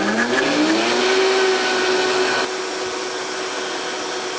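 High-powered countertop blender running on dried chilies and neutral oil for chili oil. Its motor whine climbs in pitch as it spins up over the first second or so, then holds steady at full speed. The sound gets somewhat quieter and duller abruptly about two and a half seconds in.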